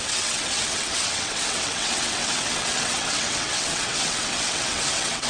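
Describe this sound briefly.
Automatic coal-granule packing machine running.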